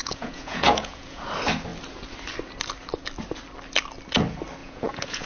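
Biting and chewing a soft bursting-filling tofu-skin roll (baojiang fupi): an irregular string of mouth clicks and smacks.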